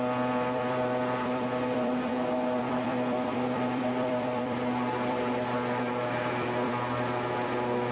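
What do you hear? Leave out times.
Twin Pratt & Whitney PT6A-65AR turboprop engines of a Shorts SD360 running on the ground, heard inside the cockpit: a steady drone with several pitched tones. One engine is set for its flight idle torque check, its five-bladed propeller brought up to about 1450 rpm while the other stays near 970 rpm.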